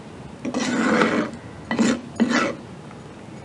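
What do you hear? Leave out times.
Kitchen utensils worked against cookware.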